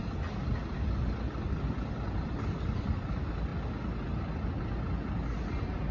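Steady engine and road noise heard from inside a moving road vehicle, strongest in the low end, with no distinct events.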